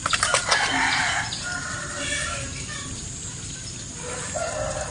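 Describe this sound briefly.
Chickens calling, with a rooster crowing.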